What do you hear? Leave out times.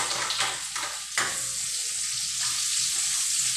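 Chopped garlic sizzling in hot oil in a wok on a gas burner, with a ladle scraping and clacking against the pan as it is stirred.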